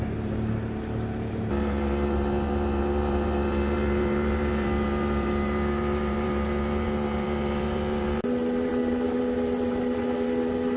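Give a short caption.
A boat's motor running at a steady speed, its hum holding one pitch within each clip and shifting at the edits.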